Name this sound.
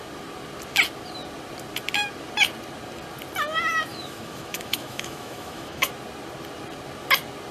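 cat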